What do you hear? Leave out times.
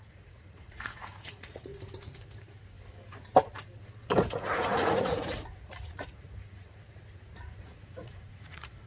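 Food-prep handling noises.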